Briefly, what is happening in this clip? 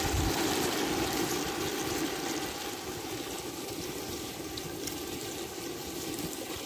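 Sliced zucchini sizzling in a metal pot over a wood fire.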